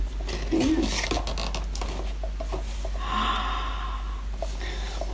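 A cardboard gift box and its packaging being handled, with light clicks and knocks, plus a short gasp of delight about half a second in and a breathy exhale around the middle.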